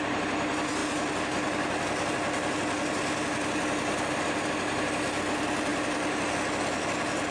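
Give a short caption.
Loud, steady industrial machinery noise.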